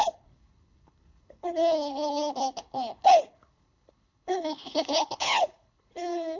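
High-pitched human laughter, in four giggling bursts with short pauses between.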